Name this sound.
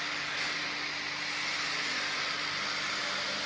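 power tool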